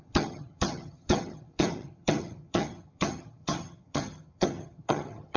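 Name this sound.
hammer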